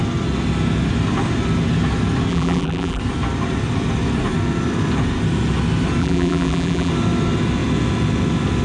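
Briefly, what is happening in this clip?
Case CX80 excavator's diesel engine running steadily while the boom and bucket are worked, heard from inside the cab.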